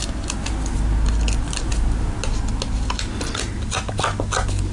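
Light, scattered clicks and ticks of hands handling die-cut cardstock pieces and foam dimensionals on a craft desk, with a few sharper clicks about three and a half to four and a half seconds in.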